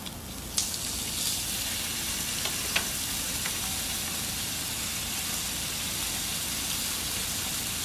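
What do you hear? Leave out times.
Thick slices of beef ribeye sizzling on a hot tabletop grill plate, a steady dense hiss.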